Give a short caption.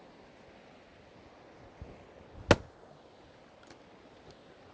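Splitting maul striking a Douglas fir round on a chopping block.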